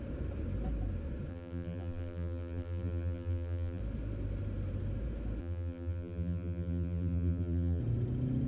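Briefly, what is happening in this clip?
Car interior noise while driving: a steady low engine and road rumble heard from inside the cabin.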